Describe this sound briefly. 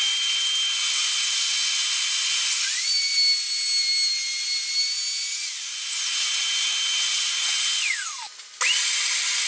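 Electric plunge router running at speed while routing a slot through plywood, a steady high whine. Its pitch sags and recovers several times.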